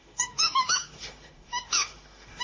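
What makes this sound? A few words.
squeaky toy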